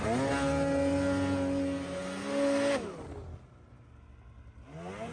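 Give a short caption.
Snowmobile engine revving hard as the sled is powered up through deep snow.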